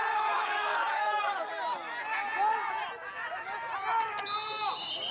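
Voices of players and people on the sideline calling out and talking over one another. Near the end, a referee's whistle blows, signalling the play dead.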